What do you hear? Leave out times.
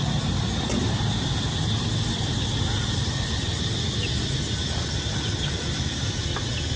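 Steady low rumble of street traffic.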